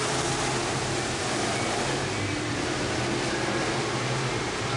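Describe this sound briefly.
A pack of IMCA Modified dirt-track race cars running at speed: a steady roar of many V8 engines that rises and falls a little as the cars come past.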